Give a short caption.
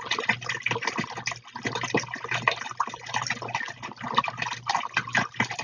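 Small tabletop fountains' water jets splashing continuously back into their plastic tubs, a dense pattering of droplets over a steady low hum.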